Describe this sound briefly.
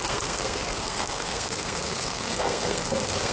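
Water sprinkling from a watering can's rose onto wet garden soil.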